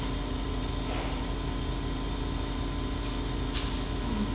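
Steady background hum and hiss with several constant tones, like air conditioning or equipment noise in a room.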